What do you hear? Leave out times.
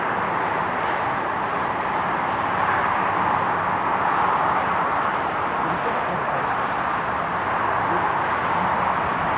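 Steady outdoor ambience: an even hiss with faint distant conversation now and then.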